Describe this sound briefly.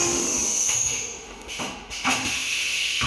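Computer-controlled leather sewing machine stitching: a fast, even needle rhythm over a steady motor whine.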